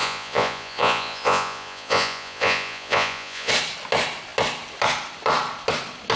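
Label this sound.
chopping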